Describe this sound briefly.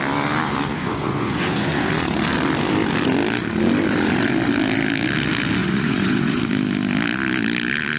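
Motocross dirt bike engines racing past, revving up and down over and over as riders accelerate out of corners and change gear, with several bikes heard in turn.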